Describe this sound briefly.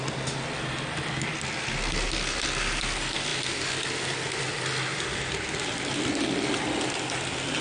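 TT-scale (1:120) model trains running on the layout.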